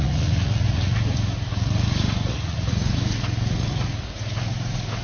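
Motorcycle engine running close by: a low, steady drone whose pitch shifts slightly, easing off about three and a half seconds in.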